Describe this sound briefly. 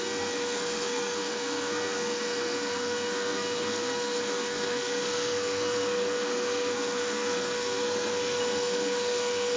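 Canister vacuum cleaner running steadily.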